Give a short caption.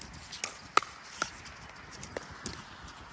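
Pickleball paddles hitting a hard plastic ball in a close-range rally.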